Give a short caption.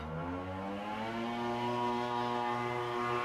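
A couple of knife-and-fork clinks on a plate.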